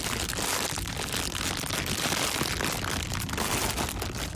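Clear plastic wrapping crinkling and rustling right against the microphone, a loud dense crackle that starts suddenly and stops near the end.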